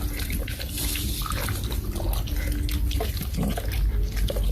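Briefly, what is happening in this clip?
Several puppies eating wet rice from a plastic dish: chewing and biting heard as many quick, irregular clicks.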